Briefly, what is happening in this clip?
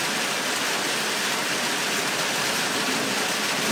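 Steady rain hissing during a thunderstorm.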